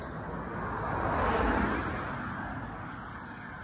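A car driving past, its noise swelling to a peak about one and a half seconds in and then fading away.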